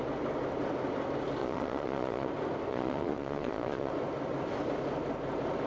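Tatra 813 Kolos's air-cooled V12 diesel engine running steadily under way, heard from inside the cab as the truck crawls down a steep dirt slope.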